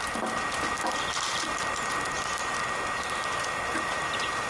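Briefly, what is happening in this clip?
Greenfinches feeding at a tray of black sunflower seeds: irregular sharp clicks and crackles of beaks cracking seed husks and seeds rattling in the tray.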